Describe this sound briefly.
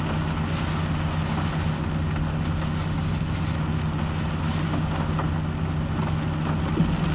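Steady low hum of a car's engine idling, heard from inside the cabin.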